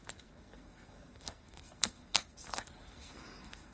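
Pokémon trading cards being handled: several soft, short card clicks and flicks, the loudest two in quick succession about two seconds in, and a brief papery slide a little after three seconds.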